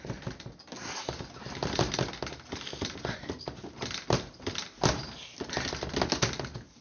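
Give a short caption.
Heavy blows on a wooden door.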